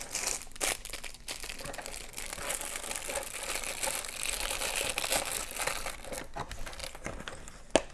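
Plastic packaging crinkling and rustling as it is handled, with scattered sharp clicks and one louder knock about six and a half seconds in.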